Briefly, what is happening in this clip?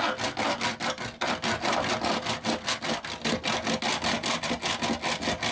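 Hand wood saw cutting through square white plastic downpipe.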